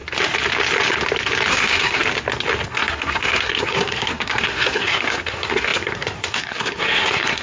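Clear plastic bag crinkling and rustling in irregular crackles as gloved hands work it open and pull it off a new brake rotor.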